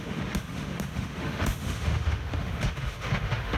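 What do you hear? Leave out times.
A fireworks display with aerial shells bursting in quick succession.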